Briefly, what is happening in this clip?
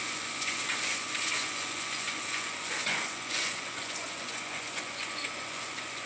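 Garages burning fiercely: a steady rushing noise with sharp cracks and pops.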